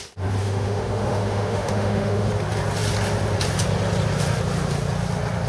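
Motor vehicle engine running steadily with a low hum, starting abruptly a moment in.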